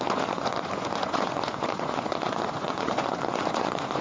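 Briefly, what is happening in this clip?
Steady rain, a dense crackle of individual drops hitting a surface.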